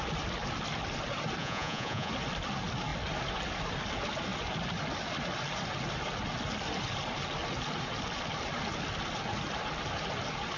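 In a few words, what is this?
water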